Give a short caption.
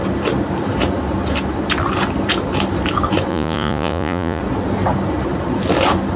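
Close-miked mukbang eating: a person biting and chewing crunchy food, including raw red bell pepper, with many short sharp crunches and wet chewing clicks over a steady low hum.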